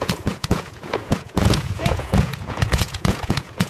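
Aerial fireworks shells bursting in a rapid, irregular string of sharp bangs, several a second.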